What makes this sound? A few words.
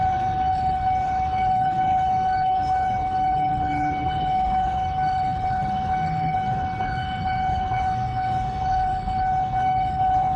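crossing siren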